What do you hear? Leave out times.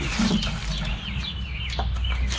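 Birds chirping steadily in quick, high, short calls, with scattered clicks and knocks.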